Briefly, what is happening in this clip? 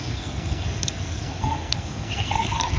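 Scattered faint bird calls.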